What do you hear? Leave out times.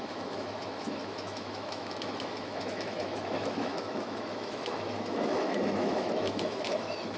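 Passenger coach of the 11042 express running at speed: a steady rumble of wheels on track with many sharp clicks over the rails.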